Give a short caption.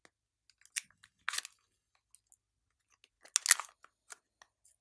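Clear plastic blister tray crinkling and crackling in irregular bursts as sticks of soft clay are peeled out of it.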